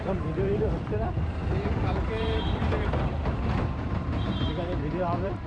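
Conversational speech from a few people, heard over a steady low rumble from road traffic or wind on the microphone.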